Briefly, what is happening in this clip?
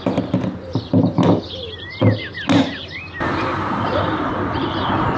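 Yard ambience with free-ranging chickens and turkeys.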